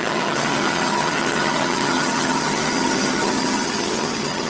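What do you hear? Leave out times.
Class 66 diesel locomotive's two-stroke V12 engine working hard as it hauls a container freight train away, its note rising as it accelerates. It grows steadily louder as the locomotive draws near, is loudest as it passes.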